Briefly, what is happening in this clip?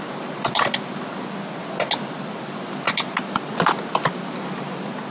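Computer mouse and keyboard clicks: about ten short sharp clicks, several in quick pairs, scattered through near silence.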